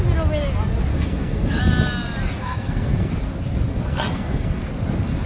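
Voices calling out, without clear words, including one long drawn-out call about one and a half seconds in, over a low rumble of wind on the microphone.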